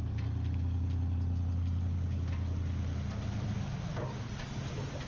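Engine idling with a steady low hum that fades away about three seconds in.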